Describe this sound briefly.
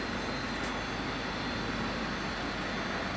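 Steady mechanical running noise of workshop machinery, an even hum and hiss at constant level with a few faint high steady tones in it.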